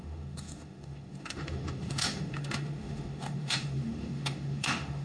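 Clear plastic window glazing being pressed into the die-cast metal body shell of a Ferrari 599 model car: several light plastic clicks and taps against the metal, three of them sharper. A low steady hum runs underneath.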